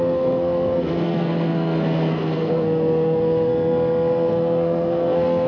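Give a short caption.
Engine of a vehicle on the move, running with a steady hum.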